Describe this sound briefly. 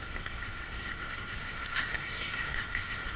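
Mountain bike rolling down a rocky singletrack, heard from the bike: a steady rattling hiss of tyres on loose stones and the bike shaking over the bumps.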